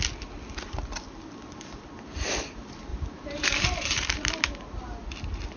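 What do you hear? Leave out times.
Clear plastic jar being handled, making several brief rustling, crinkling bursts.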